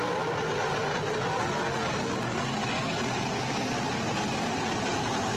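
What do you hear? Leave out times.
A field of winged sprint cars' V8 engines running low and slow at pace.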